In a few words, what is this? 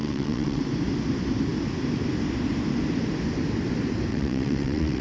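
ocean surf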